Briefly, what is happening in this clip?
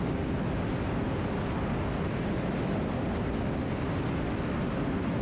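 Cessna T310R's two turbocharged Continental six-cylinder engines and propellers running at climb power just after takeoff: a steady, unchanging drone.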